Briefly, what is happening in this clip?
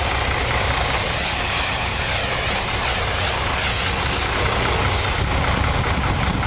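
High-pressure washer wand spraying water onto a semi truck's cab and wheels: a steady hiss of spray, with a steady engine hum underneath.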